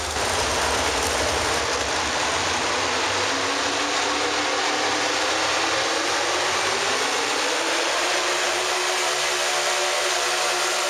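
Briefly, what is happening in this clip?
Economy hot rod pulling tractor's engine running hard under load, loud and steady.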